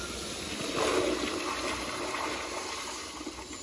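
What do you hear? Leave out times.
A 1930s Standard Monaco vented side-spud toilet flushed by its flushometer valve.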